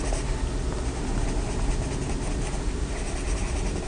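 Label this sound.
colored pencil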